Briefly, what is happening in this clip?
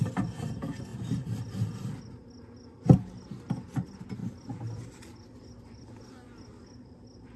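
Honeybees buzzing with a steady low hum in an open Layens horizontal hive, the colony stirred by the inspection.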